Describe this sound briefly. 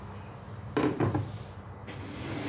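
A ceramic plate set down on a wooden table with two sharp knocks.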